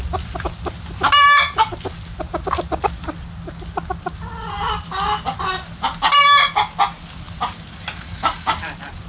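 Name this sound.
chicken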